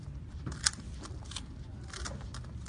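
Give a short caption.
Rubik's cube being turned by bare feet.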